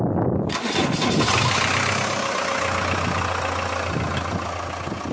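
JCB 3DX backhoe loader's diesel engine being cranked and catching about half a second in, then running steadily.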